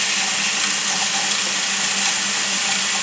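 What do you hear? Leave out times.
Telefunken Magnetophon 15 reel-to-reel tape machine winding tape at speed: a steady hiss of the running tape over a low motor hum.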